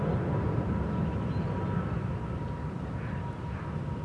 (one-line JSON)
{"title": "Pankebecken, Wedding, Berlin, Deutschland - Pankebecken, Berlin - flaps of crows' wings, bike with trailer passing by, airplane", "date": "2012-10-13 13:04:00", "description": "Pankebecken, Berlin - flaps of crows' wings, bike with trailer passing by, airplane.\n[I used the Hi-MD-recorder Sony MZ-NH900 with external microphone Beyerdynamic MCE 82]", "latitude": "52.56", "longitude": "13.39", "altitude": "40", "timezone": "Europe/Berlin"}